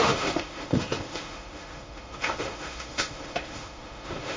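A small parcel being torn open by hand: a short loud burst of tearing noise at the start, a click about a second in, then scattered faint rustles and clicks of packaging being handled.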